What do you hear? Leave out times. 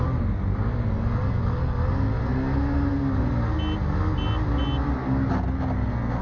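125 cc single-cylinder motorcycles accelerating hard from a standing start in a drag race.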